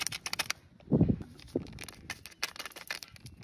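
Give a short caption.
A plastic spice packet crinkling as it is handled and shaken to pour masala powder into a clay pot, in two crackly spells.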